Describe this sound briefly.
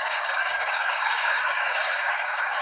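Steady rain.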